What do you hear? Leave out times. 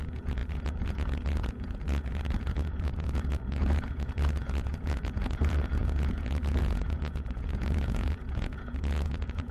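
Wind buffeting the microphone of a camera mounted on a moving bicycle, a loud low rumble, with rattling clicks from the mount over the road surface.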